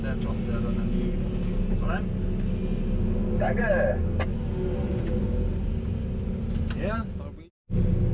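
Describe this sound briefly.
Volvo EC380E excavator's diesel engine running steadily under load, heard from inside the cab, with a few short knocks.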